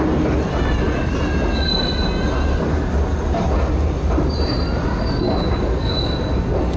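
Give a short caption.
New York City subway train running with a steady low rumble.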